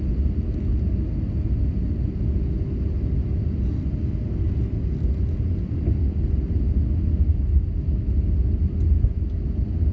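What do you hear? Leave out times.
Steady cabin rumble inside an Airbus A320neo descending on approach, heard from a seat over the wing: airflow and its Pratt & Whitney PW1100G geared turbofan engines, with a few faint steady whining tones on top.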